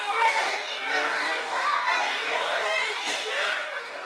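Young children chattering and calling out as they play, mixed with adult voices.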